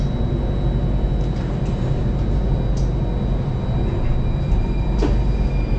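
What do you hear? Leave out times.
Singapore MRT train pulling away.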